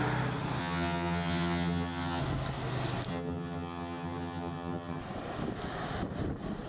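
Diesel engine of a classic cabover truck tractor unit pulling away at low speed, holding a steady engine note. The note fades about three seconds in as the truck moves off, leaving a general background rumble.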